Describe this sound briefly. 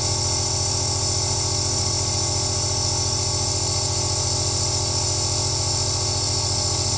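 Compressor nebulizer running steadily: a low motor hum with steady tones above it, under the hiss of mist being driven through the face mask.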